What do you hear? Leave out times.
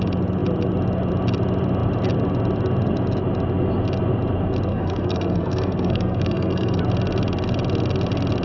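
Steady drone of a car cruising at motorway speed, heard from inside the cabin: a low, even engine hum under road and tyre noise, with no change in pitch or level.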